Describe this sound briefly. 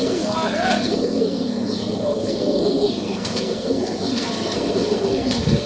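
Domestic pigeons cooing continuously, many birds at once.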